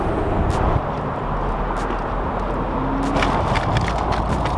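Steady wind rumble on the microphone over open water, with a crackle of a plastic bag being handled in the second half.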